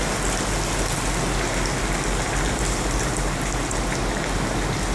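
A bhatura deep-frying in hot oil in a kadhai: a steady sizzle with faint crackles throughout.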